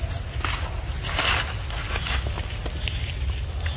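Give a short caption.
Footsteps and rustling through leaf litter and undergrowth: irregular brief crackles over a steady low rumble.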